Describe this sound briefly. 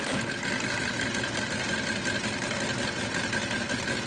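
washMATIC toy washing machine running, its small motor turning the plastic drum in a fast, even rhythm, with a toy phone tumbling and knocking against the drum, which it scratches.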